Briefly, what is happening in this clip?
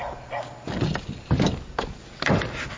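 Wooden furring strips and shim pieces being handled and set down on a roof, giving irregular knocks and clatter, with a few louder wood-on-wood knocks.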